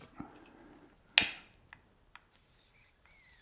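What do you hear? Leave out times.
A few small, sharp clicks and taps from handling a tobacco pipe and a small metal pipe tool.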